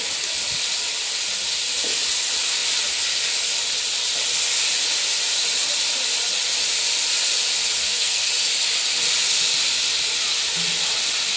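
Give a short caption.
Fish pieces frying in hot oil in an aluminium pot over a wood fire: a steady sizzle, stirred now and then with a metal spoon.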